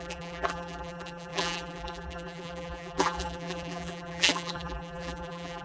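Tennis ball struck by rackets in a hard-court rally that opens with a serve: a string of sharp pops spaced about one to one and a half seconds apart, over a steady low crowd hum.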